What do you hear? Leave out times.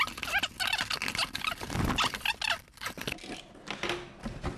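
Packing tape squealing and ripping as it is pulled off a cardboard shipping box, mixed with scrapes and knocks of the cardboard.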